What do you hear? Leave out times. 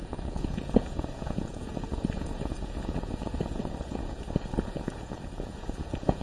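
Bubbling lava ambience: a steady, deep bubbling with frequent small pops and now and then a louder one.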